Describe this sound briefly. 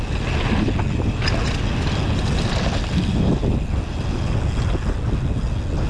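Wind rushing over the microphone of a camera on a mountain bike riding fast down a dirt trail, with tyre noise and frequent short knocks and rattles from the bike over bumps.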